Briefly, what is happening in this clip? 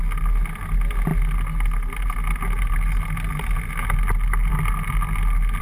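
125cc grass-track motorcycle engine running, its revs rising and falling several times.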